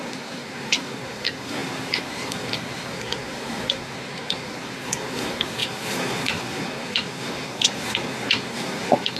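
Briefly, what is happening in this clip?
Cavalier King Charles Spaniel grooming its paw with its mouth, licking and nibbling in sharp wet clicks and smacks.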